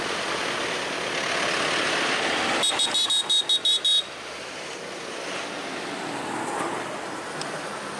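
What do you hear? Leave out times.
A convoy of farm tractors drives past one after another, with steady diesel engine drone and tyre noise on the road.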